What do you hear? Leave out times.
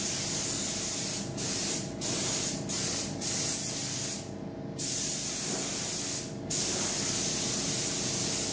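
Compressed-air gravity-feed spray gun spraying primer onto a plastic motorcycle fairing: a steady hiss over a low steady hum.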